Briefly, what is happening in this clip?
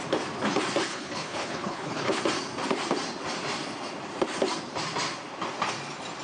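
Container wagons of a freight train rolling past, their wheels clicking sharply over the rail joints again and again.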